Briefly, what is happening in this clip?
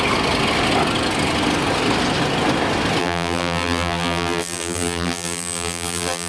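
Diesel train running on the line, slowly growing louder.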